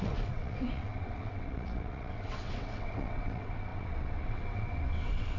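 Glass-walled passenger elevator car travelling up its shaft: a steady low rumble with a faint, steady high whine over it.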